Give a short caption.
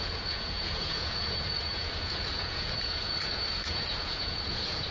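Freight train boxcars rolling past with a steady, high-pitched wheel squeal over the rumble of the wheels on the rails.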